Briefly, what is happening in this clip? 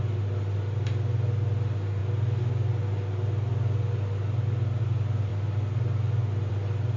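Steady low mechanical hum.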